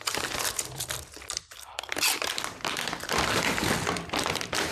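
Foil-lined plastic snack bags crinkling as they are handled and one is picked up, a dense run of irregular crackles.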